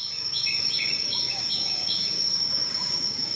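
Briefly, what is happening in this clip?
Outdoor insect sound.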